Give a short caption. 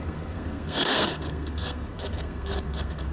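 Handheld spirit box (ANC-Mini sweep radio) scanning through radio stations: a low hiss broken by irregular short crackles of static, a few of them louder.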